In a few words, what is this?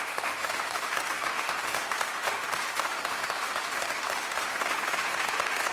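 applause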